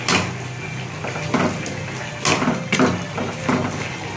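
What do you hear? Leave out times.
Steel kitchen pots, lids and utensils clinking and clattering as they are handled, in scattered sharp knocks.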